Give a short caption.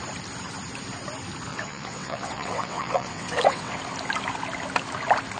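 Small waves lapping and splashing at a lake's sandy shore.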